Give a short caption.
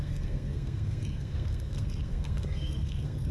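A low steady rumble with a few faint clicks.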